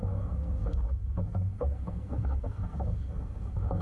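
Steady low rumble on a camera mounted on a kayak drifting on a river, with scattered small knocks and clicks throughout.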